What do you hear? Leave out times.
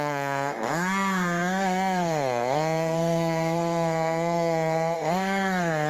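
Stihl 661 two-stroke chainsaw cutting into a large old-growth tree trunk, its engine pitch dipping under load and recovering again and again as the bar is worked through the felling cut.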